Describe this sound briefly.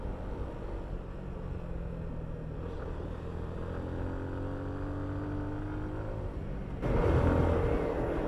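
Suzuki Gixxer SF motorcycle's single-cylinder engine under way on the road, its note climbing slowly in pitch as the bike gathers speed.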